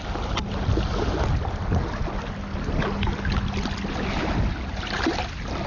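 Small waves lapping and splashing against a rocky bank, with wind buffeting the microphone and a few sharper splashes.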